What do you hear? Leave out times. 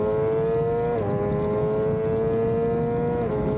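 Sport motorcycle engine on a racetrack, slowing into a corner with the engine note falling.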